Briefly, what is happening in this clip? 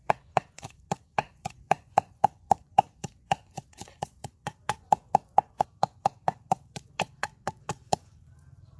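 Wooden pestle pounding red chillies in a wooden mortar.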